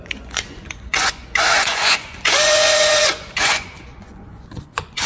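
Workshop clicks and knocks, then a short burst of noise and a small power-tool motor that spins up, runs for under a second and winds down. Just after four and a half seconds in, a power tool starts and keeps running with a steady, noisy sound.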